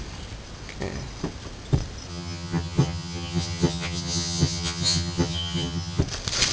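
Irregular light knocks and clicks, about one or two a second, from hands and tools working at a van's rear drum brake, with a brighter clink near the end.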